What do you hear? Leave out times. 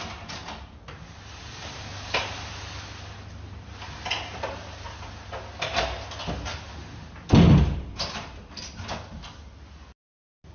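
Apartment front door being worked from inside: a series of lock and handle clicks, the door swinging open.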